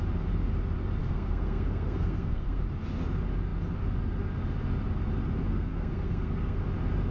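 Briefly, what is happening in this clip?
Motorboat engine running steadily under way, heard from inside the wheelhouse as a loud, even low drone. A few short knocks come now and then as the boat meets waves and spray hits the windows.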